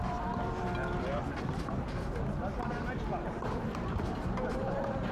Gleisdreieck, Köln - rail triangle, field ambience
Köln, Gleisdreieck, things heard on the terrace, slightly different perspective.
(Sony PCM D50 internal mics)
Köln, Germany